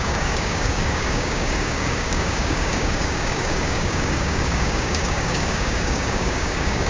Rain sound2
愛知 豊田 rain